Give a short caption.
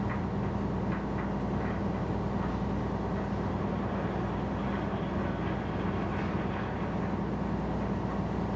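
Steady low drone of a gravel carrier's diesel engine running as the ship manoeuvres, with a strong deep hum and even overtones that hold the same pitch throughout.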